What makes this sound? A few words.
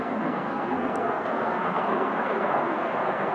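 jet engine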